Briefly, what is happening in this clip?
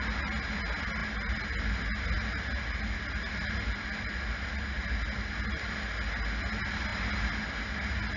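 Kawasaki KLR650's single-cylinder four-stroke engine running at a steady cruise of about 50 mph, mixed with a constant rushing rumble, with a few faint ticks here and there.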